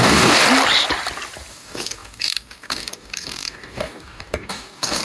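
A hooked pike thrashes at the water's surface: a loud splash that fades over about a second. It is followed by scattered light ticking from the fishing reel as the fish is played.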